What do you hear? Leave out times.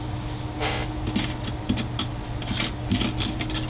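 Thin steel cutting dies and die-cut paper shapes being handled and set down on a cutting mat, giving scattered light clicks and taps.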